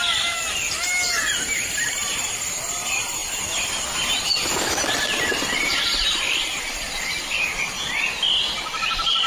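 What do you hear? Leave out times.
Mixed birdsong from several birds.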